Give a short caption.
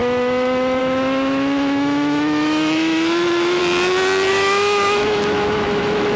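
BMW S1000RR's inline-four engine pulling hard under acceleration.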